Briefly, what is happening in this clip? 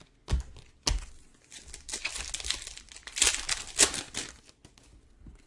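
Prizm basketball card packs being torn open.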